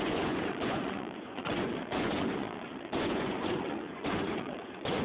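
Aerial fireworks shells bursting in quick succession, a loud bang about once a second (some seven in all), each trailed by a rumbling echo.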